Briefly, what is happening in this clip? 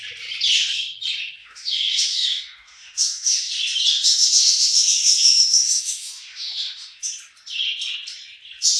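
A flock of budgerigars chattering and chirping, a continuous jumble of quick overlapping high notes from many birds at once as they feed together. A few dull low thumps sound under the chatter.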